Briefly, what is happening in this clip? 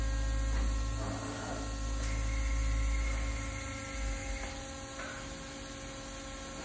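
Structural-steel coping machine cutting a steel channel with its cutting torch, over a constant low machine rumble.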